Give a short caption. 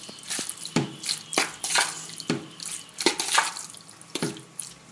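Metal spoon stirring wet, seasoned raw liver strips in a plastic bowl: irregular squelches of the meat and clicks of the spoon against the bowl.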